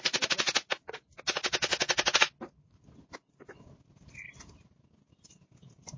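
Hammer driving nails into the wooden frame of a chicken coop: two runs of very rapid, evenly spaced strikes about a second each, with a few single knocks between and after them.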